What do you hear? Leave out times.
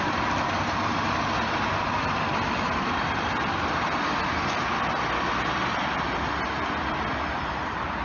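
City transit bus running as it drives past.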